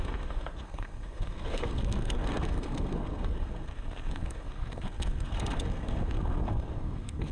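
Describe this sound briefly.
Mountain bike rolling over a rough, stony dirt trail, picked up by a camera mounted on the bike's front: a constant low rumble of wind and vibration with scattered rattling clicks from the tyres and bike over the stones.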